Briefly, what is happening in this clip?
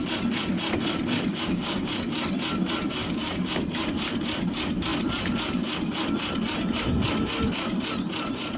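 M29C Weasel tracked carrier's Studebaker six-cylinder engine running, with a fast, regular mechanical clatter.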